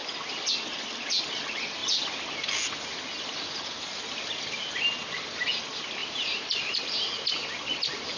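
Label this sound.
birds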